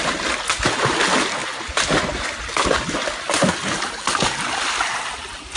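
Water splashing and sloshing, with about five sharp slaps roughly a second apart; the splashing dies away near the end.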